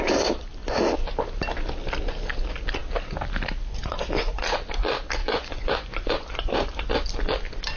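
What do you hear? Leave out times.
Close-miked eating of spicy instant noodles: steady wet chewing and mouth clicks, with a handful of louder mouthfuls scattered through.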